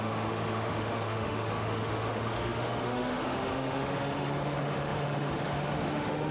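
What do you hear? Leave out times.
A radio-controlled model airplane's motor and propeller running loudly right beside the onboard microphone, with air rushing past.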